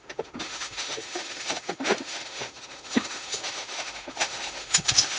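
Panels of a DIY cube shoe rack being handled and pushed into its frame: rustling and scraping with scattered light clicks and taps, dying down near the end.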